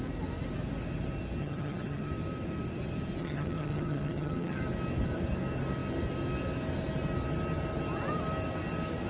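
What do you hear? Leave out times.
Steady jet-aircraft noise on an airport apron.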